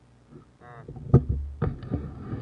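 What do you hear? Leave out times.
Handling noise from a camera being moved about.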